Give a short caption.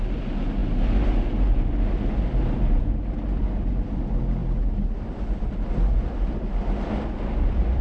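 Steady noise of a car driving in heavy rain: rain and tyres on the wet road over a constant low rumble.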